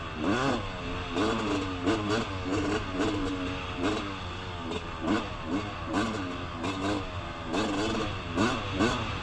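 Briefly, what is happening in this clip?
2001 Suzuki RM250 single-cylinder two-stroke dirt bike engine under riding load, its pitch rising and falling over and over as the throttle is worked through rough, whooped-out trail. Frequent clattering knocks come from the ride over the bumps.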